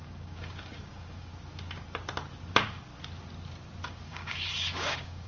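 Small clicks and scratching of a pick working the tiny screw covers off a laptop display's plastic front bezel, with one sharp click about two and a half seconds in and a short scrape near the end.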